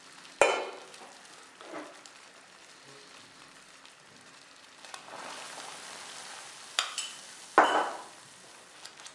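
A pot of salted water boiling on a gas hob. About four and a half seconds in, salt tipped into the boiling water makes it foam up and hiss for a couple of seconds. Sharp knocks of kitchenware come throughout, loudest about half a second in and about seven and a half seconds in.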